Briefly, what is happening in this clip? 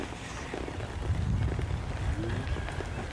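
A cutting horse working cattle on soft arena dirt, with hoof thuds and cattle movement.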